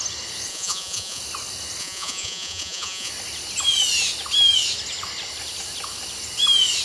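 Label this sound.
crickets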